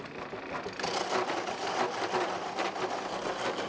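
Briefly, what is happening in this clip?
Home-built wooden foot-powered treadle lathe running as it is pumped, its frame and flywheel clattering in a busy rhythm, while a hand-held turning tool cuts a spinning honey dipper.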